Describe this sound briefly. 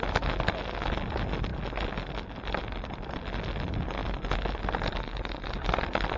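Wind rushing over the microphone of a moving bicycle camera, with a heavy low rumble.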